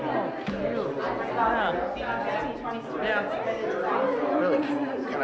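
Several people chatting at once in a large meeting room, overlapping conversation with no one voice leading.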